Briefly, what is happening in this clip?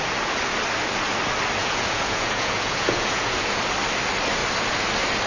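Steady, even rushing ambient noise echoing in a concrete underpass, with no distinct events.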